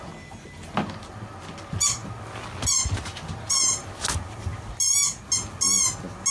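Seven-week-old Akita puppies at play, making a run of short, high-pitched squeaks that come singly and then in quick groups, starting about one and a half seconds in.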